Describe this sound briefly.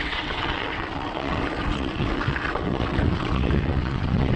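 Wind buffeting the microphone of a mountain bike riding a rough dirt trail, with constant rattles and knocks from the bike over the bumps.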